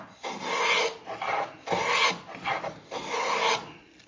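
Metal hand plane taking quick, repeated strokes along the edge of a hardwood board clamped in a vise, shaving a bevel. About six rasping passes come roughly every half second, then stop shortly before the end.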